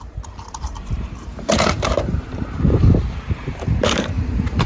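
Two sharp clacks about two seconds apart over faint rustling, as small toys are handled against hard plastic.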